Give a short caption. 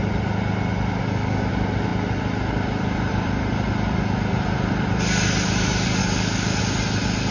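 Heavy tractor-trailer's diesel engine running steadily as the truck creeps forward at low speed.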